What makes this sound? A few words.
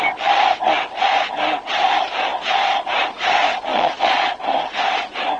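creaking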